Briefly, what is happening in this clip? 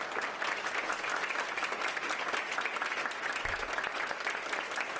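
Audience applauding: many people clapping at once, dense and steady, starting up suddenly.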